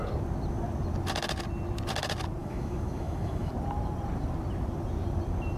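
Canon R7 camera shutter firing two short rapid bursts of clicks, about a second apart, in high-speed continuous shooting, over faint outdoor background noise.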